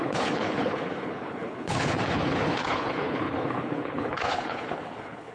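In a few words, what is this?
fireworks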